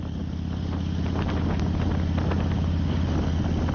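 Harley-Davidson V-twin motorcycle engine running steadily while riding, a low even drone with wind on the microphone, fading in over the first couple of seconds.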